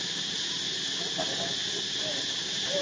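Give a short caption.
Steady high-pitched drone of insects.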